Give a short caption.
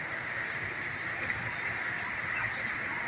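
Steady, even, high-pitched hiss of outdoor background noise, with no distinct events.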